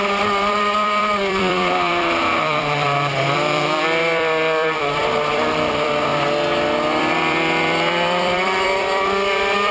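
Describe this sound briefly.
Minimoto's small two-stroke engine at racing speed, heard from on board. It holds high revs on the straights, and its pitch drops and climbs back several times as the bike slows for corners.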